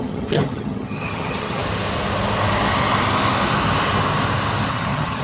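A car door slammed shut once with a sharp thud, followed by a steady rushing noise that swells and then eases.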